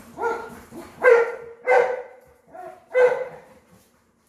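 A dog barking: four sharp barks over about three seconds, with a couple of softer yips between them.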